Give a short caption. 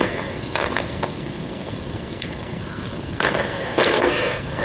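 Hands sifting through lumps of partly coked coal on paper: scattered faint clicks and clatters as the pieces knock together.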